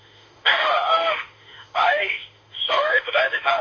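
A man speaking, in three short stretches starting under a second in, over a steady low electrical hum.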